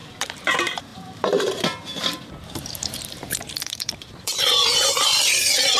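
Hands squishing and stirring spice-coated fish pieces in a steel bowl, with scattered clicks and scrapes. About four and a half seconds in, a steady sizzle starts suddenly as oil heats in an aluminium kadai over a wood fire.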